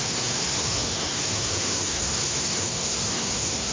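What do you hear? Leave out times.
Loud, steady hissing rush of water, even throughout.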